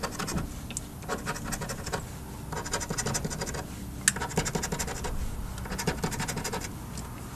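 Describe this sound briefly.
A coin scratching the coating off a paper scratch-off lottery ticket on a wooden table, in many quick short strokes that come in louder spells with brief pauses between them.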